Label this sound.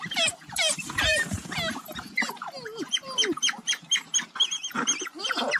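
wild dog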